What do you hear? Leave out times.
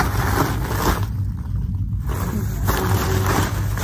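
Clear plastic food bag and plastic gloves crinkling and rustling in irregular crackles as the bag is pulled open, over a steady low hum.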